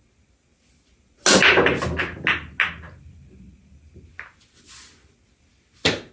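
Pool break shot: the cue ball smashes into the racked balls about a second in, followed by a rapid string of sharp clacks as the balls hit each other and the rails, with the low rumble of balls rolling across the cloth fading out over the next two seconds. Another single sharp clack of a ball comes near the end.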